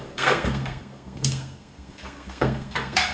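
Knocks and scrapes from an amplifier board on its metal mounting plate being picked up and moved about on a workbench. There is a sharp knock at the start, then several more bumps and scuffs.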